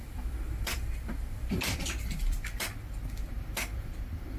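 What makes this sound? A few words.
clock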